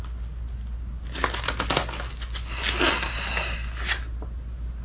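Paper pages of a kit instruction booklet being turned: a few short runs of rustling and crinkling between about one and four seconds in, over a low steady hum.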